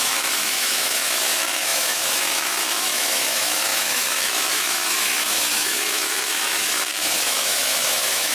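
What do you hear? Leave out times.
BTC50 table-top Tesla coil firing continuously.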